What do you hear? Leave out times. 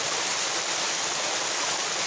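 Fast river rapids rushing over rocks: a steady, loud rush of water.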